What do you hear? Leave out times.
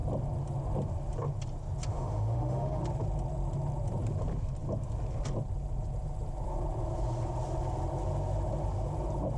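Car driving on rain-wet roads, heard from inside the cabin: a steady low rumble of engine and tyres.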